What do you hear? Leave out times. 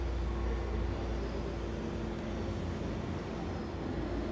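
Low background rumble with a constant hum over it.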